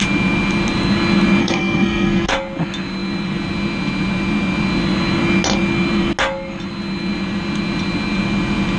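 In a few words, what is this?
hammer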